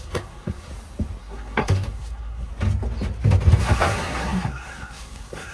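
Plastic water jerrycans being set down and pushed into place under a plywood sink cabinet: a run of hollow knocks and clunks, with a longer scraping rush about three and a half seconds in.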